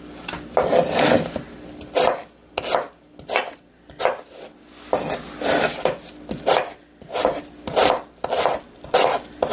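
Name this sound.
knife cutting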